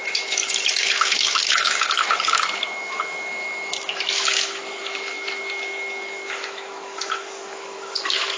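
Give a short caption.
Wet ground coconut paste being squeezed by hand in a metal strainer, coconut milk dripping and splashing into a steel bowl, in irregular bursts.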